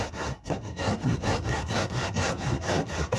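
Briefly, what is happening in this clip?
Hand saw cutting through a wooden board in quick, even back-and-forth strokes.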